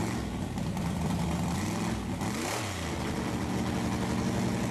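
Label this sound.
race car engine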